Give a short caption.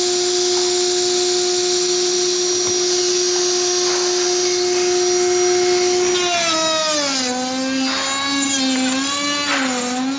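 Electric power tool motor working wood, running with a steady whine.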